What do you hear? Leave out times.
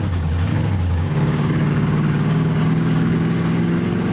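The Warbird's 1,700 hp supercharged burnout-car engine running loud while driving, heard from inside the cab.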